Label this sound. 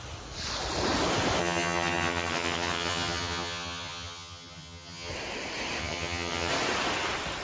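ocean waves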